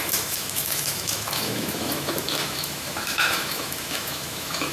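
Biting into a slice of pizza and chewing: faint crackly mouth and food sounds, with a run of small clicks in the first second and a sharper click a little past three seconds in.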